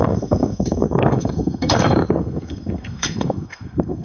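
Footsteps crunching on gravel ballast, a dense run of irregular crackling steps, over a steady low rumble of wind on the microphone.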